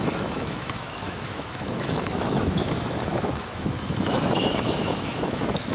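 Pickup basketball game on a hard outdoor court: the ball bouncing and players' footsteps, with short high sneaker squeaks from about four seconds in.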